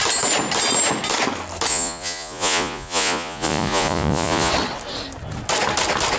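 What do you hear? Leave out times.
Handgun shots fired in quick strings during a practical pistol stage.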